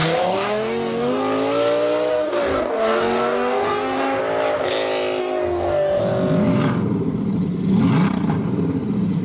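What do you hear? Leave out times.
Supercar engines: a car accelerating hard in a tunnel, its note sweeping up steeply and dropping back between gear changes several times.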